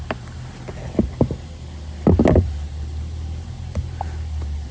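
Light taps and handling knocks, with two louder thumps close together about two and a half seconds in, over a low hum that stops near the end.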